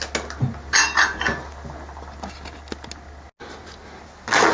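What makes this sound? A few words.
hand tools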